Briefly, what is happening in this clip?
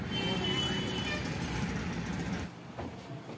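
Road traffic in a slow-moving jam heard from inside a small truck's cab.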